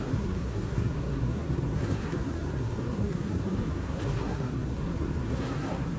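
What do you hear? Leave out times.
River water rushing steadily, with wind buffeting the microphone. A few short, sharper sounds stand out now and then.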